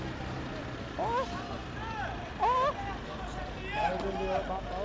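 Several people shouting in the street, their voices rising and falling in short calls, over a steady low rumble.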